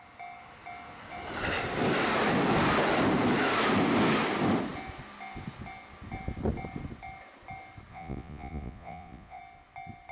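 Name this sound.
level crossing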